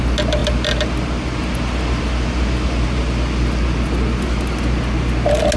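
Light clicks and knocks of a replacement fridge fan motor and its mounting bracket being handled and fitted, a quick cluster of clicks about half a second in and a single sharper click near the end, over a steady low hum.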